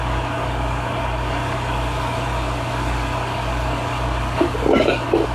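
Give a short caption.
Steady low mechanical hum of a kitchen appliance motor.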